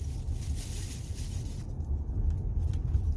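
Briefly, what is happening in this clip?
Road noise inside a moving car's cabin: a steady low rumble of engine and tyres, with a few brief swells of hiss.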